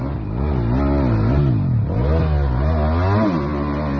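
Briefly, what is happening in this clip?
Dirt bike engines revving hard and falling back again and again, the pitch rising and dropping in repeated bursts, as the bikes fight for traction on a steep muddy climb with the rear wheel spinning.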